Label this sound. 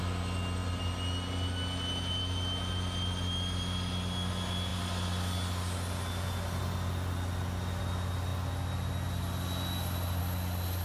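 train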